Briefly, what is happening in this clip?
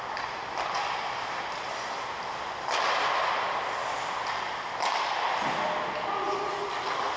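Ice hockey game ambience in an indoor rink: a steady wash of skating noise and distant shouts, broken by sharp clacks of sticks and pucks.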